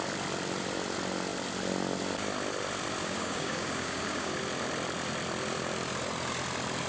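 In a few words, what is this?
propeller aircraft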